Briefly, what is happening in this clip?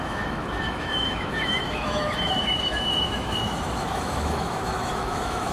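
Bombardier CR4000 tram rounding a tight curve, its wheels squealing in steady high tones on the bend.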